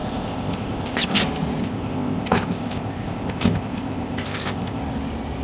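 Steady low mechanical hum with a few sharp knocks and clatters, spread through, as a slatted metal trash can is handled and moved.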